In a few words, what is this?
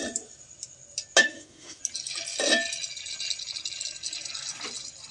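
ladle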